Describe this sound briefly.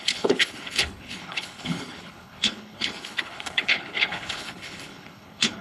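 Hand ratchet clicking in short quick runs, with metal clinks and knocks of socket and tools, as the mounting bolts of a Kia Telluride's oil filter housing are run down. The clicks come irregularly, some single and some in rapid strings.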